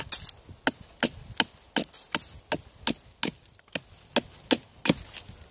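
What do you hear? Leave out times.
Hatchet blade striking down a resinous fatwood stick stood on a log, knocking off shavings to get at the resin-rich heart wood.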